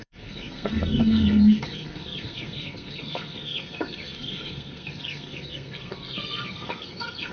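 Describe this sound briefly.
Chickens clucking amid many quick, high chirps.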